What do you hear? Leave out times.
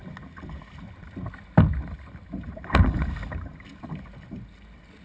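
Ocean surf washing around a kayak's bow as it punches out through breaking waves.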